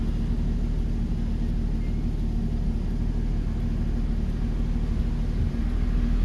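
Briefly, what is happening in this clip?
1967 Ford Mustang's 200 cubic-inch inline-six, running on a freshly rebuilt Holley 1940 one-barrel carburetor, idles steadily as heard from inside the cabin.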